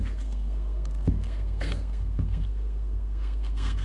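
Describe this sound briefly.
Knife slicing fresh strawberries on a bamboo cutting board: separate soft cuts and knocks of the blade on the wood.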